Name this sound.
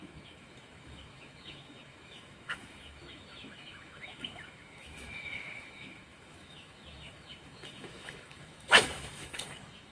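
fishing rod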